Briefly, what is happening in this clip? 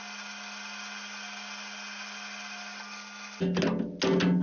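Small metal lathe turning a metal rod into a new wheel axle.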